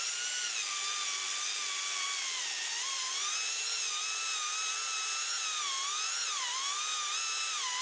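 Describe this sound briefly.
A chainsaw chain and sprocket spun by a 60,000 PSI waterjet, giving a high, drill-like whine over the hiss of the jet. The whine's pitch keeps wavering, sagging and recovering, and drops sharply a few times.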